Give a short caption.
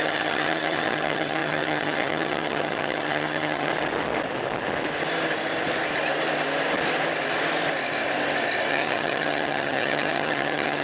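A drone's motors and propellers whirring right at the onboard microphone.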